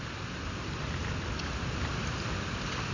Aglonas basilica, Latvia, wind
strong winds in Aglonas basilica place. mics hidden under the shrubs